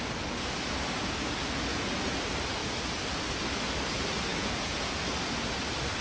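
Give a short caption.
Steady, even hiss of a large indoor diving pool hall's background noise, with no splash or voices.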